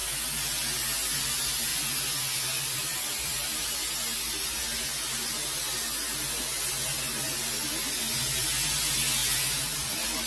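Pressure washer jet spraying water onto an alloy wheel: a steady hiss of spray over a low, even motor hum.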